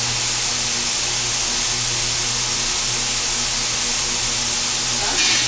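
Steady hiss and low hum of a workshop's background noise, with one short sharp sound about five seconds in.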